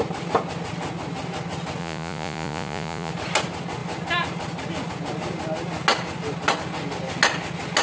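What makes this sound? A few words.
bandsaw mill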